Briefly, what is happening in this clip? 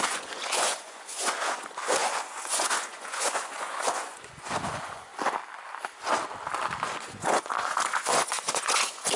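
A small brook trickling steadily over stones and under thin ice.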